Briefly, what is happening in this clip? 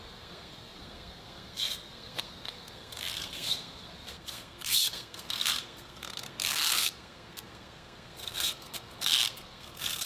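Plastic wrapping film crinkling and packing tape being pulled and pressed onto a film-wrapped roll, in a dozen or more short scratchy bursts. Steady factory machinery hums underneath.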